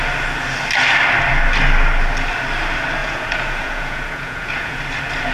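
Ice hockey play in an indoor arena: a sharp crack of stick or puck about half a second in that echoes through the rink, then a few fainter clacks over the steady hum of the arena.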